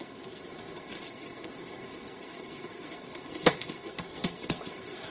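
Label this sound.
dough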